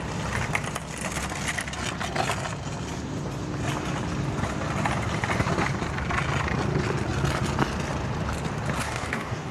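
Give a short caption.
Outdoor city ambience: a steady hum of distant traffic, with scattered short clicks and knocks.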